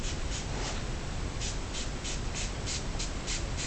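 Trigger spray bottle of water and castor oil squirted about a dozen times in quick succession, a short hiss with each pull, with a brief pause about a second in, misting a section of hair to dampen it.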